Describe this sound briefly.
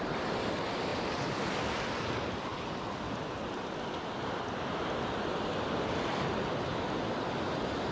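Sea surf breaking and washing in a steady rush of white water, with wind on the microphone.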